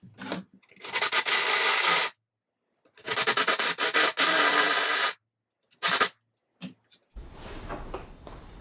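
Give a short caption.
Hand work on a wooden barn door and its steel hanger hardware. It starts with a run of light clicks and knocks.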